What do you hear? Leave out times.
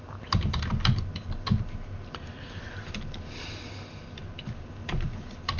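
Computer keyboard being typed on.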